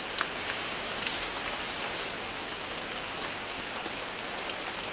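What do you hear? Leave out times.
Steady rain falling: an even hiss of rain with scattered sharper drop clicks.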